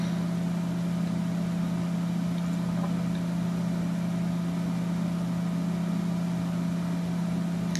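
A steady, faint low hum, the constant background noise of the recording, with nothing else sounding over it.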